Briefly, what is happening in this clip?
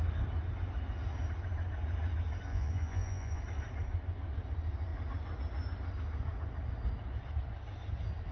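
Freight train of autorack cars rolling away along the track, a steady rumble of wheels on rail that slowly fades.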